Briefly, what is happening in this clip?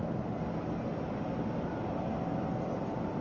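Steady drone of distant aircraft engines, with a few faint steady tones under an even rushing noise.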